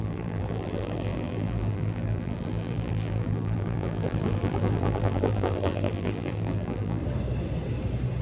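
Double-stack intermodal freight train rolling past close by: the loud, steady rumble and clatter of the well cars' wheels on the rails.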